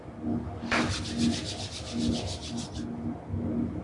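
A faint click, then about two seconds of rapid, evenly paced scraping.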